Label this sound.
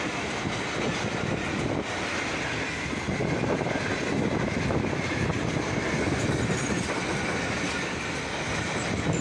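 train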